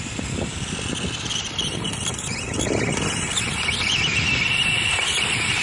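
Brushless electric motor of a SKYRC SR5 1/4-scale RC dirt bike whining as the bike rides, the high whine growing stronger about halfway through. Wind rumbles on the microphone underneath.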